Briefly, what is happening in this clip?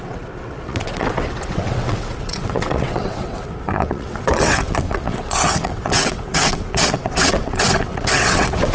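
Hand ratchet with a small socket clicking in quick, uneven strokes as it drives long screws into a plastic door panel.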